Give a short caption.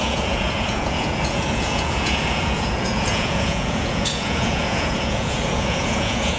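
Handheld gas torches burning steadily, a continuous rushing roar of flame played over a glass casting mold.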